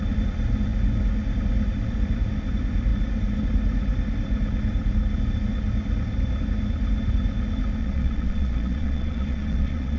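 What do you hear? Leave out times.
Cessna 152's Lycoming O-235 four-cylinder engine and propeller running at a steady, unchanging power, heard from inside the cabin on final approach to the runway.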